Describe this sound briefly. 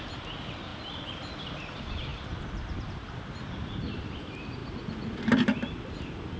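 Small birds chirping and singing over a steady outdoor background hiss.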